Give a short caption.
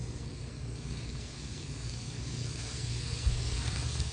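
Tomix Kintetsu 50000 Shimakaze N-scale model train running on its track: a faint, steady rolling noise from its wheels on the rails, with the motor itself very quiet.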